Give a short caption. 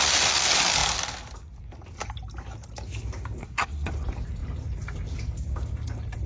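Cordless electric ratchet running, backing a thermostat housing bolt out of the engine.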